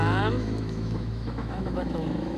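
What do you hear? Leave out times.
A motor vehicle engine running close by with a low, steady drone.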